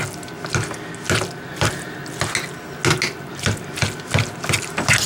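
A fork working shredded canned chicken inside a metal can, its tines clicking and scraping against the can: short, sharp, uneven clicks, about two a second.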